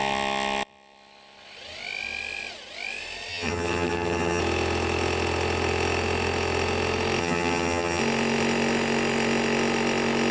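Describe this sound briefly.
Bosch hammer drill boring into a brick through a Kärcher DDC 50 dust catcher.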